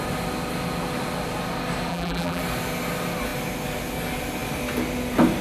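Garage door track roll forming machine running: a steady machine hum with a few held tones from its motors and hydraulic unit as the steel profile feeds through. A short thump sounds near the end.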